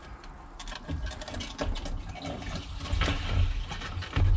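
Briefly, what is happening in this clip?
Gasoline running and splashing out of the pulled low-pressure fuel pump assembly back into the fuel tank.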